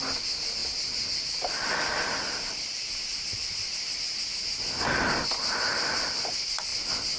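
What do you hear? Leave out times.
A person breathing out heavily a few times over a steady shrill of cicadas.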